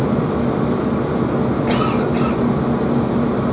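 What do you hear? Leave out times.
Cabin noise inside a GWR Class 165 diesel multiple unit on the move: the steady drone of its underfloor diesel engine and wheels on the rails.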